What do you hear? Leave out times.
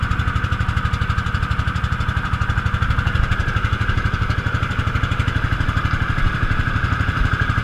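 Engine of a motorised outrigger boat (bangka) running steadily while the boat cruises.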